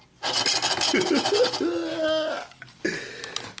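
A person's voice making a rasping, drawn-out sound without words, starting about half a second in, bending in pitch and ending on a held note, followed by a few faint clicks.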